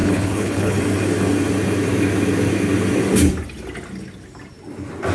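Front-loading washing machine filling at the start of an express cycle: water rushing into the drum, which stops with a click about three and a half seconds in. Fainter water sounds return near the end.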